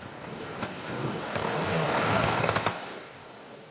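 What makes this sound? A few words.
ocean waves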